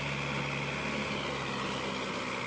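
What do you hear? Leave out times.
Mahindra 575 DI tractor's four-cylinder diesel engine running under load as it hauls a fully loaded trolley up a dirt slope, its pitch shifting with the throttle.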